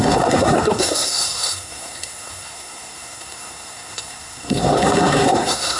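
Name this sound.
underwater bubbles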